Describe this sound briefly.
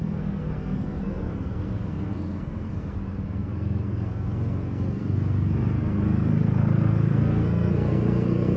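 Street traffic.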